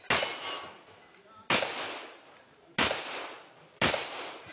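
Handgun shots: four inside, spaced a little over a second apart, each sharp crack trailing off in a long echo.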